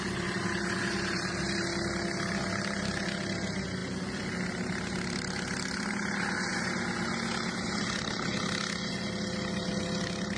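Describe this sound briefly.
Robinson R44 helicopter running on the pad, its engine and rotors making a steady low hum as it lifts into a hover and moves off.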